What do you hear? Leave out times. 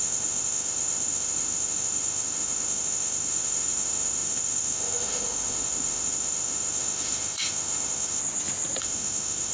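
Cricket trilling steadily in a continuous high-pitched chirr.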